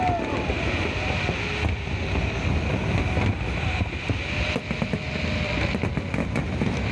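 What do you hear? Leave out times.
Aerial fireworks going off in a dense string of sharp bangs and crackles over a constant crowd din, with scattered shouts and whoops from the crowd.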